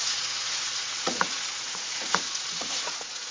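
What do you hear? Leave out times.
Vegetables sizzling in a frying pan on a gas stove, a steady hiss.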